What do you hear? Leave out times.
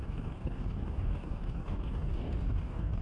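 Microlight trike in flight: its Rotax 582 two-stroke engine running under heavy wind buffeting on the microphone.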